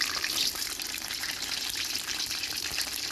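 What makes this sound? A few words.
frying food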